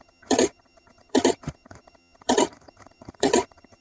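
Computer mouse clicking four times, about a second apart. Each click is a quick double tick of button press and release.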